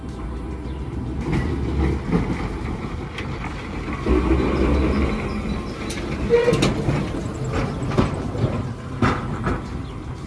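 Two-axle electric tram car rolling past on depot track, its running gear rumbling low, with several sharp knocks in the second half as the wheels cross rail joints and points.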